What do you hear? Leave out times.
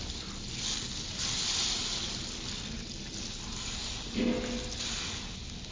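Thin coconut milk poured into a hot wok of sautéed pork cubes, sizzling as it hits the hot pan.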